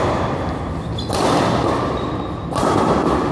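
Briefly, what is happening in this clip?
Badminton rackets hitting a shuttlecock in a rally.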